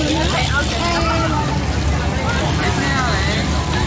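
Indistinct voices of people talking at a distance, over a steady low rumble.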